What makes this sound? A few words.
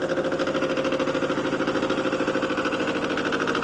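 tractor engine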